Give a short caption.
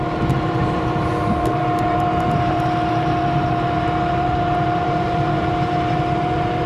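Claas Jaguar 970 self-propelled forage harvester chopping sorghum: a steady loud machine drone with a high whine held on one pitch, growing slightly louder as the harvester and its trailer tractor come closer.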